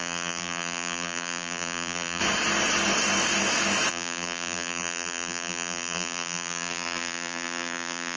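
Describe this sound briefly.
Benchtop table saw running and ripping a thick block of old timber along the fence.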